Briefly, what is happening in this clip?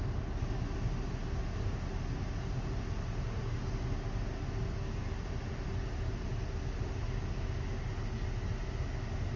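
Class 360/2 electric multiple-unit train running, a steady low rumble with a constant hum.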